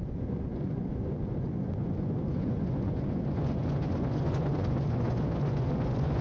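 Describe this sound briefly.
Airliner's wing-mounted jet engines and rushing airframe noise heard from inside the cabin during the landing rollout.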